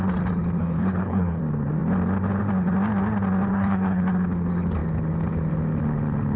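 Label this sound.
racing engine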